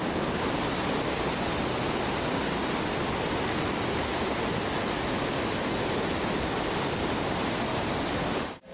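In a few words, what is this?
dam outflow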